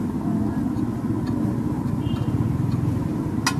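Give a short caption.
Spatula clinking and scraping on a large flat griddle as egg bhurji is stirred and chopped.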